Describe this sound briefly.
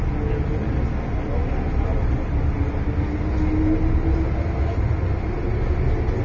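MTR M-Train electric metro car running between stations, heard from inside the carriage: a steady low rumble of wheels on track.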